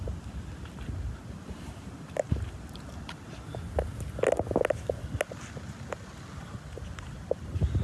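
Low, uneven rumble of a breeze buffeting the phone's microphone, with a few scattered clicks and knocks, the loudest cluster about halfway through.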